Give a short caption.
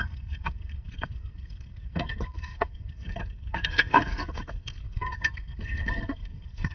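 Homemade steel pole-climbing shoes clanking against a concrete pole as they are stepped up it: irregular metallic clinks and knocks, many with a brief ring, over a steady low rumble.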